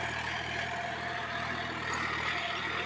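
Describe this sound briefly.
John Deere 5105's three-cylinder diesel engine running steadily at about 1600 rpm under tillage load, in top gear of low range, holding its revs without dropping.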